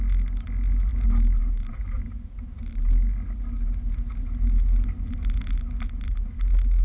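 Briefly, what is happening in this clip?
Rover 214 driving and sliding through powder snow, heard from a camera on the outside of the car: the engine runs under a heavy, steady wind rumble on the microphone.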